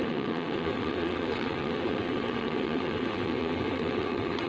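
Steady rushing noise of a wok of rice-noodle broth simmering over a stove burner, with a couple of faint light clicks of the metal spatula against the wok.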